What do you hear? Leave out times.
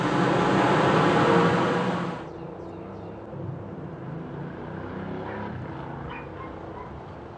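Automated side-loader garbage truck pulling away from the curb.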